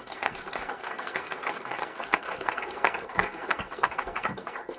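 Audience applauding: many people clapping at once, dying away near the end.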